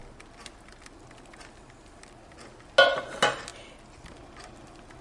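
Canned pineapple chunks tipped from a metal can into a plastic-lined slow cooker: faint crinkling of the plastic liner and small wet plops and clicks, with one louder clatter of the can about two and a half seconds in.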